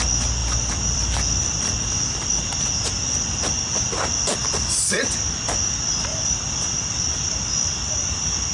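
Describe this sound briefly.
Night insects, crickets among them, chirring in a steady high-pitched drone, with a few short soft taps.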